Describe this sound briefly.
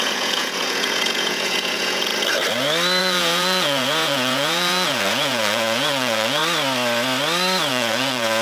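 Gas chainsaw cutting through a large oak log at full throttle.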